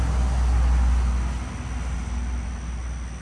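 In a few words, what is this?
road vehicle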